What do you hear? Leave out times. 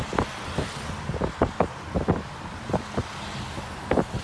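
Riding in a car through city traffic: a steady low road rumble with frequent short, irregular buffets of wind on the microphone.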